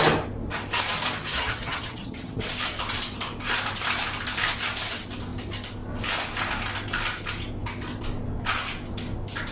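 A plastic spatula scraping and prying a baked pizza loose from parchment paper on a baking tray: an irregular run of crackling and scraping.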